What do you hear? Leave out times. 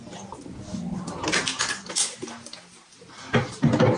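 A run of light knocks and clicks of hard objects.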